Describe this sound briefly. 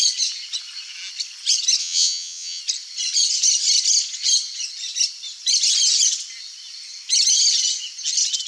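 Red-and-green macaws squawking.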